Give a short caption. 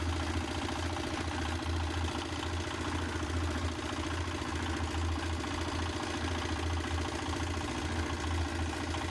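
An engine idling steadily at one constant low pitch.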